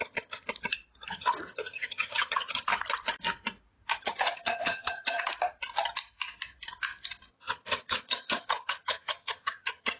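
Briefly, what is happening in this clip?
Wire whisk beating eggs, sugar and honey in a glass bowl.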